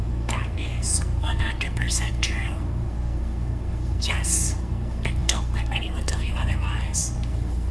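A woman whispering in short phrases, over a steady low hum.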